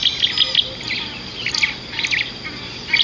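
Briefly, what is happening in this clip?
Wild birds calling by a river, in about five trains of rapid repeated chirps and scattered single calls, over a steady high-pitched insect drone.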